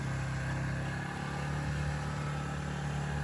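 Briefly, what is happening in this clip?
ATV engine running as the quad rides over a dirt road.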